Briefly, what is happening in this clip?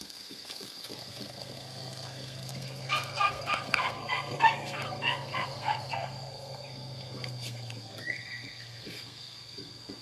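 Forest ambience at dusk.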